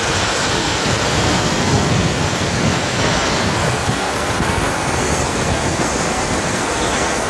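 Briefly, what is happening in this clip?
Ocean surf breaking and washing up a sandy beach: a steady, even wash of fairly strong waves, with wind buffeting the microphone.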